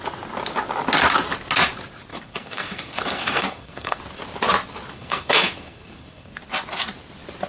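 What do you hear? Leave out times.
Clear plastic diecast packaging being handled and pulled apart: blister shell and plastic wrap crinkling and crackling in irregular sharp bursts.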